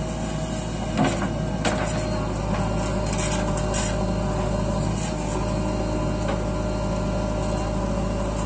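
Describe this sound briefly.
JCB 3DX Eco backhoe loader's ecoMAX diesel engine running under load with a steady hum as it works the backhoe arm, digging soil and loading it into a truck.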